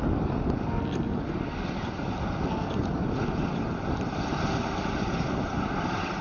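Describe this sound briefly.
Silence.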